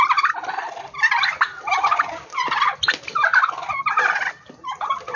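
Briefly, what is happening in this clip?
Domestic turkeys gobbling over and over in a near-continuous chorus of rapid rattling calls.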